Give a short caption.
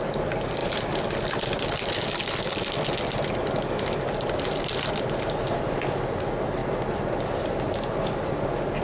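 Eating at a table.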